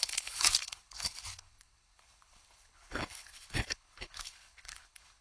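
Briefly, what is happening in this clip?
Crinkly packaging being handled and torn open by hand, in three spells of dense crackling and tearing.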